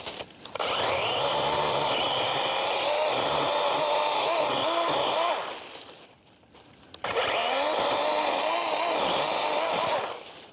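DeWalt 20V MAX XR 12-inch cordless electric chainsaw (DCCS620) cutting through woody shrub stems in two long runs of about five and three seconds, with a short pause between. Its motor whine wavers in pitch while the chain is in the wood.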